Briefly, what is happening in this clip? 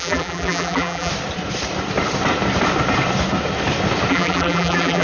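LMS Ivatt Class 4 2-6-0 steam locomotive working hard as it passes, its two-cylinder exhaust beating in a steady rhythm with the hiss of steam, growing louder as it nears.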